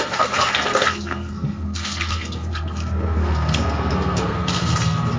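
Water splashing in a plastic bucket as boiled duck meat is rinsed, then a steadier run of water in the second half.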